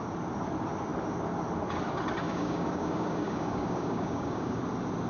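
Steady low rumble of a GP40PH-2B diesel locomotive still far off down the track, approaching at the head of its train. A thin steady high tone sits over it, and a short rattle of clicks comes about one and a half seconds in.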